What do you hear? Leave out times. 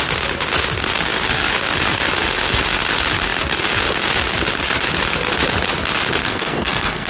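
Ground fountain fireworks spraying sparks.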